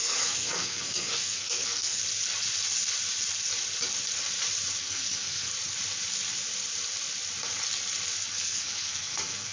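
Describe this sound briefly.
Chopped onion and vegetables sizzling in hot oil in a kadhai, a steady hiss. A metal spatula stirs them now and then, with sharp clicks and scrapes against the pan.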